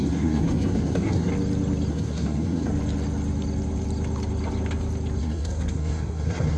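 An engine running steadily at idle, with light scattered clicks and taps of steps on wooden dock boards.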